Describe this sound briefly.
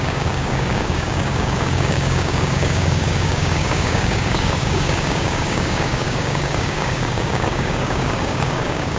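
Heavy rain pouring steadily, a dense even hiss.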